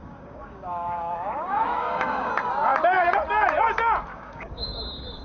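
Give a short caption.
Voices shouting across a football pitch in repeated loud calls, over a low steady background rumble.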